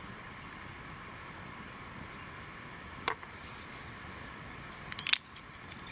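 Screw cap of a wine bottle being twisted open: a single click a little past halfway, then a quick run of clicks ending in a sharper snap near the end as the cap's seal breaks.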